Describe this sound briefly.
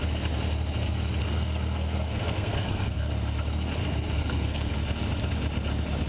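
Quad (ATV) engine running at slow trail speed close up, its pitch rising and falling a little as the throttle changes.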